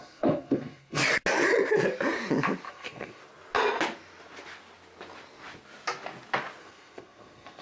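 A bowl being handled, knocking and clattering: several knocks and a clattering burst in the first two seconds, one sharp clack just before four seconds in, then only faint handling noises.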